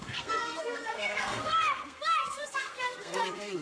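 A group of children shouting and squealing at play, several high voices overlapping.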